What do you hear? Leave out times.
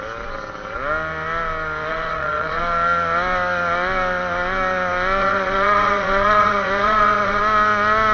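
Small racing boat's engine running hard at a steady high pitch, heard from on board.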